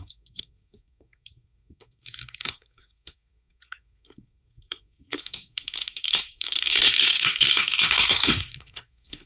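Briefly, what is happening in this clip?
Scattered light clicks and taps of fingers working on a smartphone's battery and frame.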